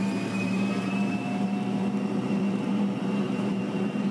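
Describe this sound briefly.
Fokker 100's rear-mounted Rolls-Royce Tay turbofan, heard from inside the cabin.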